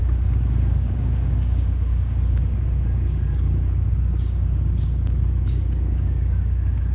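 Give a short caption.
Chewing a firm fresh strawberry.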